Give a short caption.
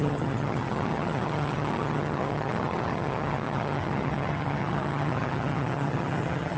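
Steady rumble of a twin-engine jet airliner's engines as it lands and slows on the runway.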